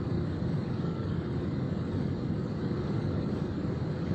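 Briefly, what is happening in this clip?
Steady airliner cabin noise in flight: the jet engines and rushing air heard from a window seat beside the engine, a dense, low, even noise that does not change.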